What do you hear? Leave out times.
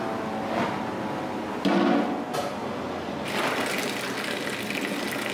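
Tap water running and splashing onto soybean pulp in a stainless steel sieve bucket.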